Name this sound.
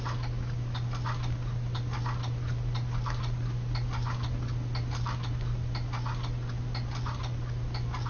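clock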